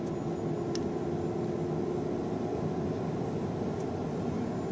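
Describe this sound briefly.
Boeing 737-300 cabin noise from its CFM56-3 jet engines running during taxi.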